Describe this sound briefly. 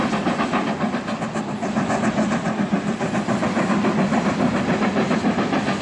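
Ex-NCC WT class 2-6-4T steam tank locomotive No. 4 working hard up a gradient with a passenger train, its exhaust beating rapidly and growing louder as it comes past.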